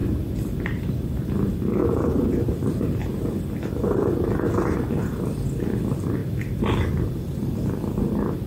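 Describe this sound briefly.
Tabby cat purring steadily.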